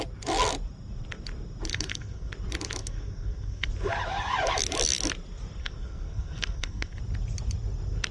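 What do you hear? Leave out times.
Fishing reel drag giving line in short, irregular zipping bursts as a hooked salmon pulls against the rod.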